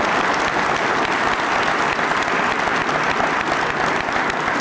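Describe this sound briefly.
A large crowd applauding, steady and dense.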